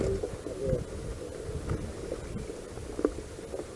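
Mountain bike rolling over a grass course: a low, steady rumble of the tyres and frame, with a single sharp click about three seconds in.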